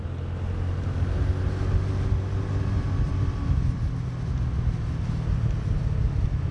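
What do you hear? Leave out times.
Motorbike engine running steadily under way, its note shifting a few times with the throttle, with wind hissing on the microphone.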